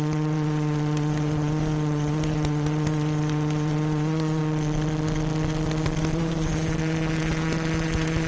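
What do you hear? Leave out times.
Multicopter's DJI E600 motors and propellers droning at a steady pitch, with small wobbles as the throttle shifts.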